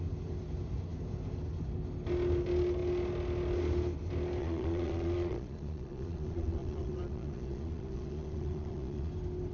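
Crane Sithe submersible chopper pump running with a steady electric-motor hum, churning the water in its test tank. About two seconds in, a louder rushing noise joins for about three seconds, while the pump's hum stays at the same pitch.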